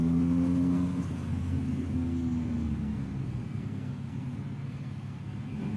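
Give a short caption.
Motor vehicle engines passing on a road, their hum slowly rising and falling in pitch.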